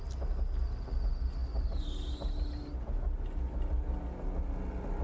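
Car engine and road rumble heard from inside the cabin, loud and low. A thin high whine runs over it through the first half and dips in pitch near the middle.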